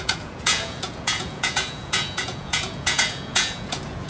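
Street drumming on an improvised kit of pots, pans, metal lids, tins and plastic buckets: fast, uneven strikes at several per second, some leaving a short metallic ring.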